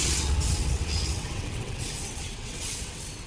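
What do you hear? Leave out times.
Long goods train of covered wagons rolling past on the rails, its wheels clattering over the rail joints.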